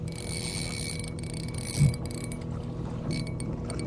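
Spinning reel being cranked to reel in a hooked fish: a high whirring with fine rapid clicks from the reel's gears, in two quick spurts, then it stops.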